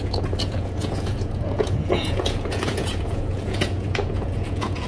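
Small scattered clicks and rustles of a Coach Tabby 26 leather handbag being handled and opened, with faint paper crinkling, over a low steady hum.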